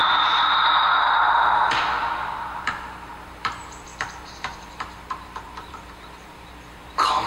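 Soundtrack of an anime volleyball episode: a swelling rush of sound that fades over about three seconds, then a run of sharp light taps, coming faster at first and then about two or three a second.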